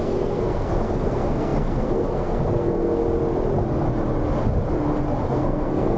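Stock 2019 Hyundai Veloster N's turbocharged four-cylinder engine and exhaust heard from inside the cabin, its pitch rising and falling as the car accelerates and eases off between bends, over steady road rumble. A brief sharp click sounds near the start and another near the end.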